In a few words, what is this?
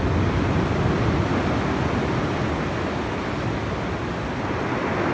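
surf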